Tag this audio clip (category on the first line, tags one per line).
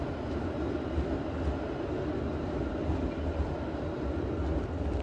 Sound effects > Vehicles
field-recording
Tampere
tram